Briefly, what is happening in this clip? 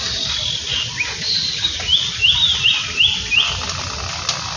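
A small bird calling over steady outdoor background noise: a few single chirps.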